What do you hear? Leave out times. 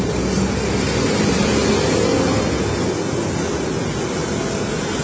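Steady street traffic noise: vehicle engines running and passing, with road hum.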